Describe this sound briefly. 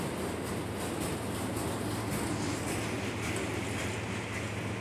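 Freight train of autorack cars rolling past close by: a steady rumble of steel wheels on the rails.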